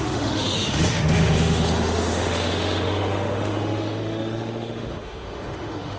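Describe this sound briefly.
Heavy trucks pulling away one after another, their diesel engines revving up and dropping back through a string of gear changes. The later truck is a classic Scania 111 with its 11-litre straight-six.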